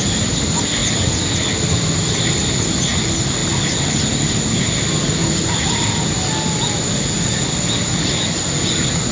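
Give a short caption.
Evening insect chorus: a steady high-pitched trill with a flickering chirring below it, over a low background hum.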